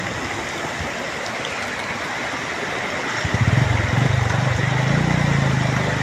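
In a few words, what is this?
vehicle engine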